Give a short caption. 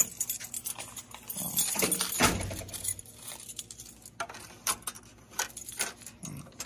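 A key ring and keycard jangling as they are carried.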